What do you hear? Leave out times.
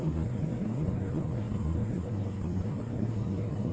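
Running noise inside the motor car of an EN57 electric multiple unit: a steady rumble of wheels on rail with the low hum of the traction motors.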